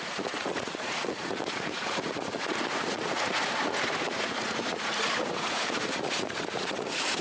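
Wind blowing hard across the microphone on open water: a steady rough rushing noise with constant crackling buffets, and the wash of choppy sea beneath it.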